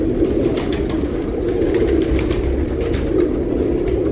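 A flock of domestic pigeons cooing, many birds at once, in a steady low chorus.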